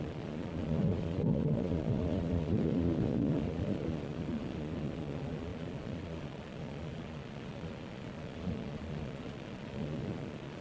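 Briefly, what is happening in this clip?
Heavy cloudburst rain hissing steadily.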